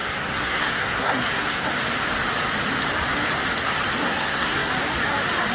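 Heavy monsoon rain falling steadily on muddy ground and puddles: a dense, even hiss with no break or change.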